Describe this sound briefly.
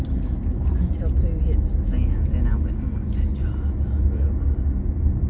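Steady low rumble of a car's engine and tyres on a paved road, heard from inside the cabin while driving.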